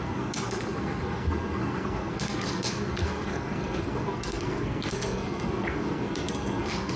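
Scattered light clicks and taps, irregular and a second or so apart, from a dog shifting about on a hard tile floor, over steady low room noise.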